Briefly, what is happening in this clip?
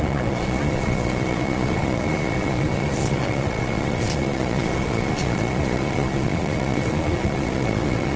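Steady rumble of a city bus driving, heard from inside the passenger cabin. A thin high-pitched tone runs through it, and a few faint clicks or rattles come through now and then.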